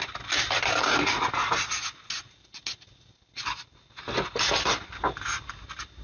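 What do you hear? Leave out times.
Pages of a large hardcover illustration book being turned by hand: paper rustling and swishing in about five separate bursts, with a few crisp snaps as pages flip over.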